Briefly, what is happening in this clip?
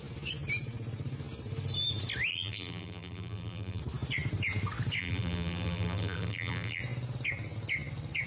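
Albino white-rumped shama (murai batu) singing in clear whistled phrases.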